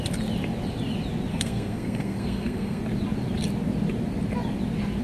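Close-up chewing of soft cake, with small wet mouth clicks. Behind it runs a steady low hum, and birds chirp over and over in short falling calls.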